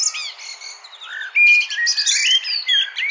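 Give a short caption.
Songbirds singing: a dense, unbroken run of varied chirps, whistles and chattering notes.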